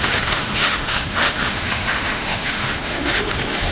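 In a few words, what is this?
water spray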